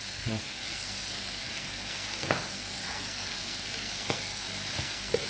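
Shredded napa cabbage, carrot and shiitake stir-frying in a nonstick pan: a steady sizzle while a wooden spatula tosses the vegetables, with a few light knocks of the spatula against the pan.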